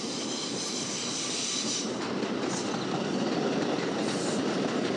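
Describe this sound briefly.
Bombardier R142 subway trains passing close by, a loud steady running noise of wheels on rail with a thin, high wheel squeal during the first train.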